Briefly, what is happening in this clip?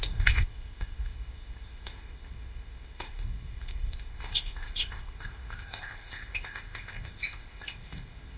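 Outdoor court ambience: birds chirping and squawking on and off, over a low wind rumble on the microphone.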